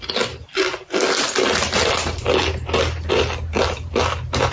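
A person chewing Croky potato chips, a steady run of crisp crunches about three a second.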